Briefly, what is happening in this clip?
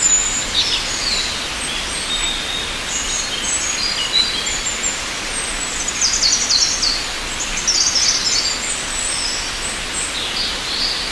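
Birds chirping in short, high, irregular calls over a steady hiss.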